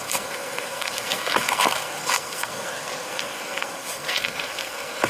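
A log stuck on the bit of a Gränsfors Bruk Hunter's Axe is swung down onto a wooden chopping block to split it: a sharp heavy knock about a second in, a second one near the end, and lighter knocks and scuffs in between.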